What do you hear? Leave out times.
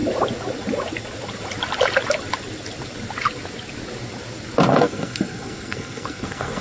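Shallow muddy pond water splashing and sloshing as hands grope along the bottom for shellfish, with a few sharp knocks.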